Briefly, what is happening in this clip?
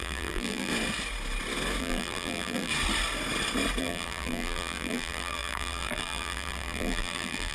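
KTM dirt bike engine revving up and falling back over and over as it is ridden along a rough trail, with scattered knocks and rattles from the bike over the bumps.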